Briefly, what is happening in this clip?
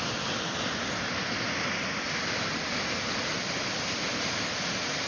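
Loud, steady rush of white water pouring over a waterfall.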